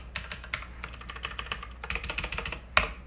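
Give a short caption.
Typing on a computer keyboard in quick bursts of keystrokes while a terminal command is edited.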